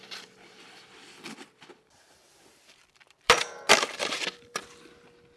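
A snowboard lands on a steel stair handrail about three and a half seconds in with two sharp metallic hits and scrapes along it. The rail is left ringing with a steady tone.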